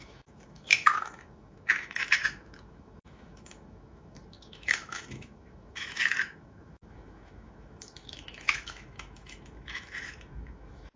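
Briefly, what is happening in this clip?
Raw eggs being cracked and their shells pulled apart by hand over a glass bowl, one egg after another: four clusters of short, sharp crackles.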